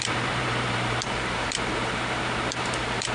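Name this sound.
clicks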